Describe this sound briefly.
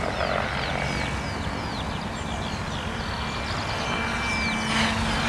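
Compass Chronos 700 electric RC helicopter flying 3D aerobatics at a low 1400 rpm headspeed: rotor blades rushing, with a whine that sweeps up and down in pitch and loudness as the model moves and changes attitude.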